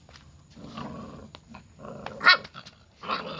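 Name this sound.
dog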